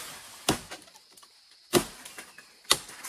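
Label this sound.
building work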